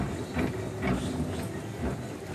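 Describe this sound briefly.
Scattered knocks and clicks from a Makita table saw as its blade is wound down below the table, over a low steady hum.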